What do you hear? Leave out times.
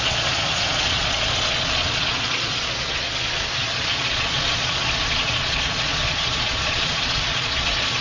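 Steady sizzle of chicken pieces and mushrooms frying in a stainless steel pan over a gas flame.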